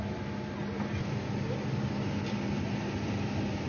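A steady low machine hum, one constant tone over a rumble beneath.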